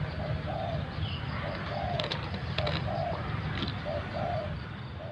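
Spotted dove (tekukur) cooing, a run of repeated short coos that tails off near the end, with a few short ticks in the middle.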